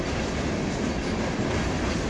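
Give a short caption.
Freight train cars rolling past in a steady rumble, their wheels clicking over the rail joints.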